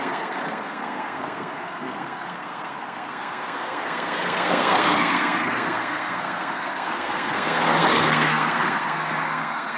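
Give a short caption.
Cars driving past one after another on a wet road, each one's tyre hiss and engine swelling up and fading away, about six passes in all.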